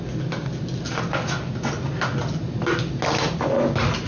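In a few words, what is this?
tin can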